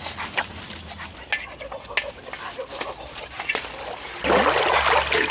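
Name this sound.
water splashing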